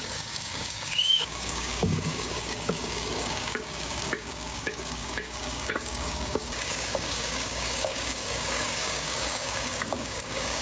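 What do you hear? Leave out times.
Food frying in a pan, a steady sizzle of hot oil, with a spatula knocking and scraping against the pan while it is stirred.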